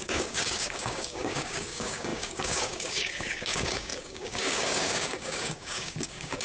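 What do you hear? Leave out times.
A cardboard shipping box being opened by hand: the flaps and packing paper rustle, crinkle and tear, with scattered small knocks and scrapes.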